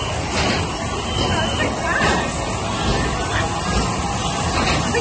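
Amusement-park ambience: a steady low rumble with voices in the background.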